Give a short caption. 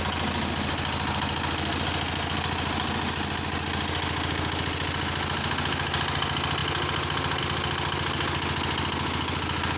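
Mini screw press for palm fruit running steadily under load while it expels pressed fibre, a loud even machine sound with a fast rattle.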